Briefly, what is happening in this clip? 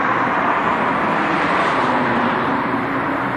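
Road traffic passing.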